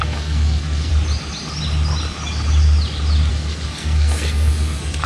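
Steady low rush of water pouring through a culvert, with birds chirping over it from about a second to four seconds in.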